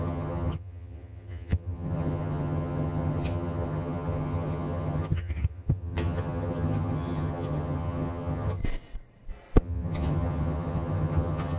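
Handheld ultrasonic spot welder with a pointed tip making one-second spot welds in plastic webbing. A steady electrical hum is broken three times, about four seconds apart, by clicks around roughly one-second dips in the sound.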